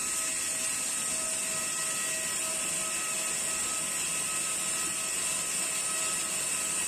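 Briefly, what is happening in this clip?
Steady jet turbine whine from aircraft on the apron: several held high tones over a constant rush, unchanging throughout.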